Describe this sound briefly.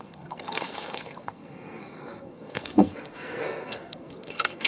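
Water splash of a northern pike striking a surface lure.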